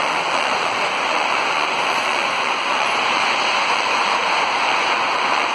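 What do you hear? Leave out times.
Steady rushing noise.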